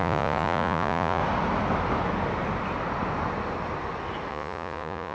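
A passing vehicle: a steady rushing noise that fades gradually over several seconds.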